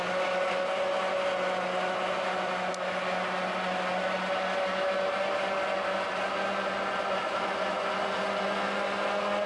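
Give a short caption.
Electric winch motor running steadily under load, reeling in its cable to haul up a cargo trailer's heavy hinged rear ramp door.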